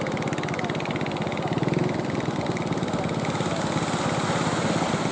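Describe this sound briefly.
Small fishing-boat engines running steadily over the wash of surf.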